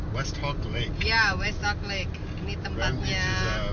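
Steady low road and engine rumble of a moving car heard from inside the cabin, with voices talking over it.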